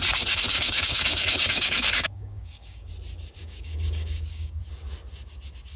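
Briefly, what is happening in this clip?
Sandpaper on a sanding block rubbed rapidly back and forth over a knife's zebrawood handle, a fast, even rasping rhythm.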